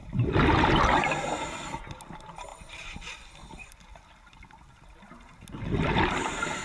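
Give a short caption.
A diver breathing underwater through a regulator.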